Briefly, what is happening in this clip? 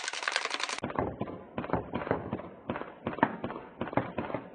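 Battery-powered airsoft H&K UMP firing rapid full-auto strings, a fast run of sharp clicks.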